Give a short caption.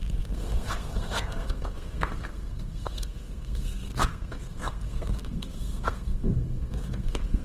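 Deck of cards handled and shuffled by hand: scattered soft clicks and papery rustles at irregular intervals, over a low steady hum.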